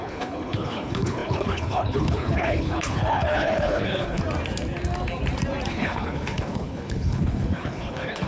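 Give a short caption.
Players and spectators shouting and talking around an outdoor volleyball game, with sharp slaps and thuds of the ball being hit throughout.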